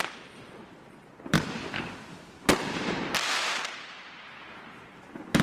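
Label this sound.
firework cake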